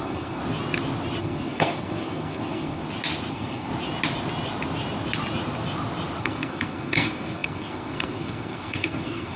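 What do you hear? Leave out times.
Wood fire crackling in the firebox of a maple-sap evaporator.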